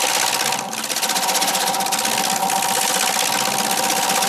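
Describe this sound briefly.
A turning tool cutting the face of a large basswood platter spinning on a wood lathe: a continuous rasping, hissing cut over the steady hum of the lathe.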